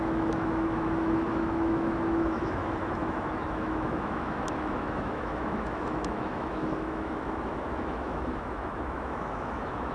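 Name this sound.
train horn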